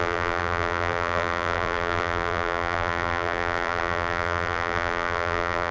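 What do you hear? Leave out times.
Tugboat engine running steadily at low power, heard from on board the tug, a deep even drone without changes.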